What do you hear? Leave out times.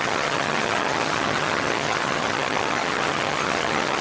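Shallow river water rushing over rock ledges and boulders in small rapids, a steady, even rush of whitewater.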